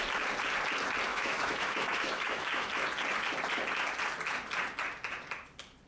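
Audience applauding: dense clapping that fades out about five and a half seconds in.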